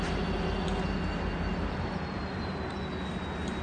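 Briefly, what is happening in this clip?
Diesel-electric engine of a V/Line A class locomotive running as it moves slowly, with a steady high-pitched squeal from its wheels on the rails.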